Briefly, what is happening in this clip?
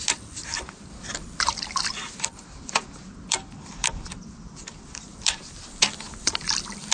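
Fishing rod and reel being handled while a lure is worked.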